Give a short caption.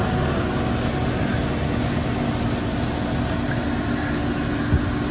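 Steady hum of engine-room machinery and air conditioning aboard a motor yacht.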